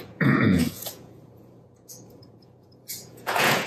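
A short throat sound, like a burp or grunt, about half a second in, then quiet small cuts. Near the end, clear plastic shrink-wrap crinkles as it is peeled off a small cardboard box.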